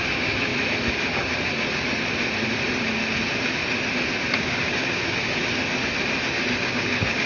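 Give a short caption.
Steady background hiss with a faint, fast, even pulsing, and a faint click or two.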